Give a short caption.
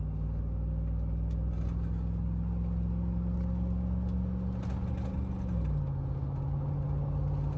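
A 2006 Chevy Silverado's freshly installed 5.3L V8 pulling the truck along the road, running without knocking.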